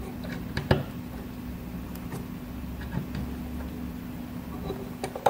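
A few faint, sharp clicks and light taps, the loudest about a second in and a small cluster near the end, over a low steady hum.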